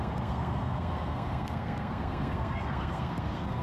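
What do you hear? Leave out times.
Soccer players' distant voices calling across the pitch over a steady low background rumble.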